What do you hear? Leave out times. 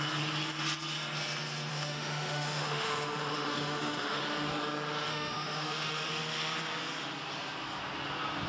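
Several Cadet 9 go-karts' small two-stroke engines buzzing as a pack races round the track, their pitches rising and falling as the drivers come off and back on the throttle.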